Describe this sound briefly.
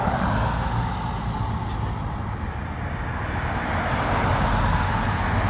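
Road traffic at an intersection.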